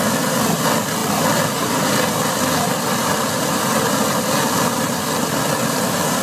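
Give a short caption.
Water jetter (US Jetter, 18 gpm) running steadily under load while high-pressure water drives the Warthog root cutter through the sewer line, with water gushing out of the opened pipe.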